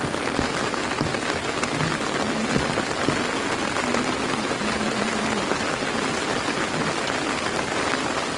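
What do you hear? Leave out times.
Steady rain falling on a wet paved road and roadside grass, an even hiss.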